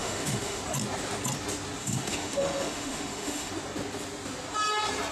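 Large tailor's shears cutting through suiting fabric: a run of crisp snips about half a second apart in the first two seconds, followed by the rustle of the cut cloth being handled. Near the end comes a brief high-pitched squeal, the loudest sound.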